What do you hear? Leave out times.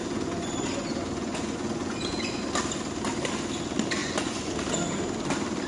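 Badminton rally in a hall: rackets striking the shuttlecock in sharp, irregular cracks.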